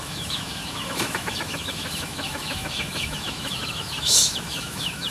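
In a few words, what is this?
chicken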